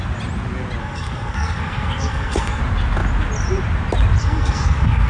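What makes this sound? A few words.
tennis racket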